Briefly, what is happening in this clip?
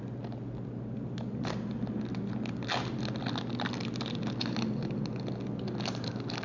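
Foil trading-card booster pack being torn open and crinkled by hand: a run of small crackles.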